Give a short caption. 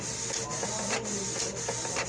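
Canon PIXMA iP2770 inkjet printer printing a photo: the paper-feed and carriage motors whir and click as it starts.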